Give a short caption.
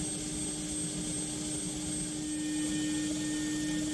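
Five-axis CNC milling machine cutting a pattern into a metal sphere under coolant spray: a steady spindle tone over a broad hiss.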